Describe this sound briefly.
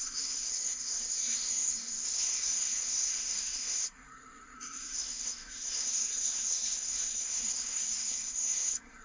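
Cordless rotary tool with a small, worn-down cutting disc cutting into a model part in short passes. The motor's whine dips in pitch each time the disc bites and recovers when it eases off, with a harsh high grinding hiss during each cut, let up briefly several times.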